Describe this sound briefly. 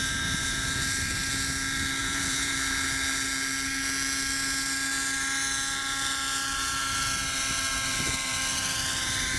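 X-Cell 90 RC helicopter in flight: its two-stroke model engine runs with a steady high whine along with the rotor, the pitch drifting up and down as it manoeuvres.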